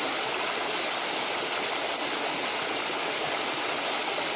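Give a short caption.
A stream running: a steady, even rush of water with no breaks.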